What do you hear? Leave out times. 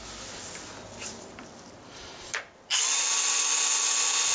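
Milwaukee M18 Fuel magnetic drill with a 1-1/16-inch annular cutter cutting steel plate. A few faint clicks come first.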